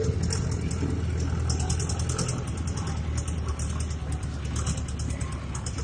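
Farm tractor's diesel engine running as it drives past towing a tillage implement: a steady low drone with a fast, even rattling clatter over it.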